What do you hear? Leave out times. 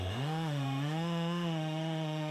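Two-stroke chainsaw cutting at full throttle through a rack of stacked sawmill slabs. Its pitch sags several times as the bar binds in the crooked slabs.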